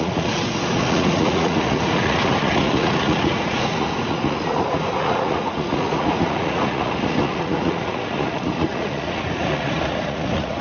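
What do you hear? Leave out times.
GE U20C (CC 203 class) diesel-electric locomotive passing under heavy power.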